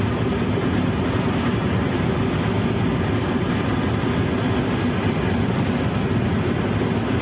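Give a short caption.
Steady, loud cabin noise inside an Airbus H130 helicopter in flight on landing approach: its turbine engine and rotor run as one even din that does not change.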